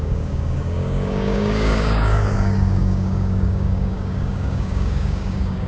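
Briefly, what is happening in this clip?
Road traffic: a steady low engine hum throughout.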